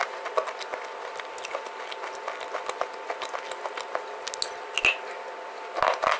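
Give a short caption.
Close-miked crunching and chewing of edible baked clay bars being bitten and ground between the teeth, a run of crisp cracks and crackles.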